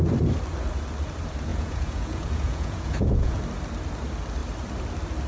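Bare feet stepping and shifting weight on a wooden floor, with a few dull thumps and one louder thump about three seconds in, over a steady low rumble.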